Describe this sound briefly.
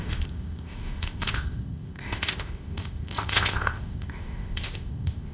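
Lipstick tubes clicking and rattling against a plastic storage bin and grid organizer as they are picked out and set down, in irregular short clicks and brief clatters.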